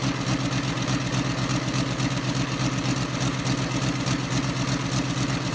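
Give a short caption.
V8 engine starting.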